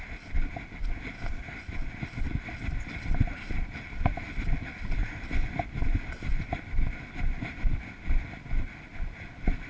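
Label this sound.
footsteps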